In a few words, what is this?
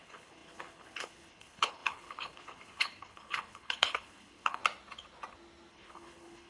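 socket wrench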